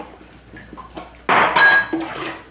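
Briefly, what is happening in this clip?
Dishes and cutlery clinking and knocking in a kitchen sink as they are washed by hand.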